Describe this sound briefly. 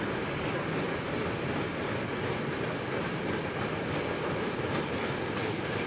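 Freight train of empty flat wagons rolling across a steel truss viaduct: a steady rolling noise of wheels on rail, with faint clicking of wheels over rail joints.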